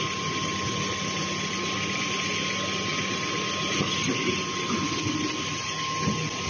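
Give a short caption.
Facial tissue production line machinery running: a steady mechanical hum with a constant whine.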